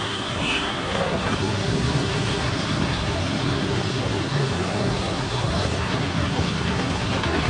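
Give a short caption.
Road traffic at a busy city junction: cars, auto-rickshaws, motorbikes and buses running past in a continuous rumble, with a few short tones along the way.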